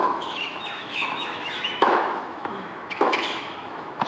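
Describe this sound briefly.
Tennis rally on a hard court.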